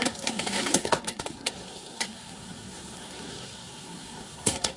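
Two Beyblade X tops, Driger Slash and Viper Tail, spinning in a clear plastic stadium with a steady whirring. Sharp clicks sound as they clash and scrape against each other and the stadium wall, several in the first two seconds and two more near the end.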